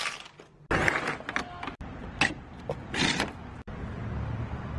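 Venetian window blinds rattling and a window being opened, heard as a few short scraping, rattling bursts. About four seconds in, a steady low outdoor hum comes through the open window.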